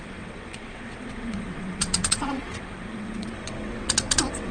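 Click-type torque wrench ratcheting on Ford Pinto cylinder head bolts, with a quick burst of sharp clicks about two seconds in and another about four seconds in. Each bolt is being tightened to the first-stage 55 newton metres in the tightening sequence.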